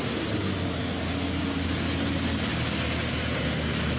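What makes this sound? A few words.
engine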